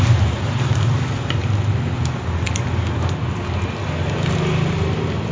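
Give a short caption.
Soup being scooped from a pot into a bowl.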